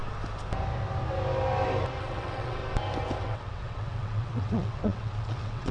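Grappling on a gym mat: a single sharp thump about halfway through, over a steady low hum and a drawn-out voice.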